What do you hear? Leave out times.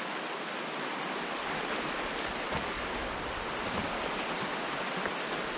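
Fast river water rushing and splashing through riffles around a canoe's hull, with gusts of wind buffeting the microphone.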